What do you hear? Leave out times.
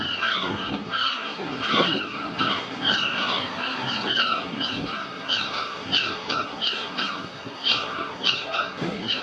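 Wind and lapping water along a harbour wall.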